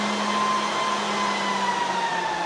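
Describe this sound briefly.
Dell PowerEdge R710 server's 60 mm Nidec UltraFlo cooling fans spinning up at power-on.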